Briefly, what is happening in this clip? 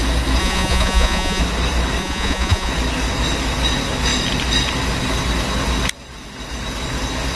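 Diesel railcar of the Chemins de Fer de Provence idling at the platform.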